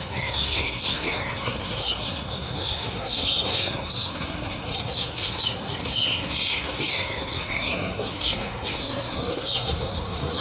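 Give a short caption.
Small songbirds singing and chirping almost without pause, a busy mix of quick high trills and short notes, over a faint steady outdoor background noise.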